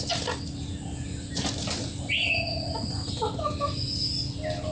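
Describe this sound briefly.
Chickens pecking rice from a bowl on dirt: scattered sharp taps of beaks on the bowl and ground.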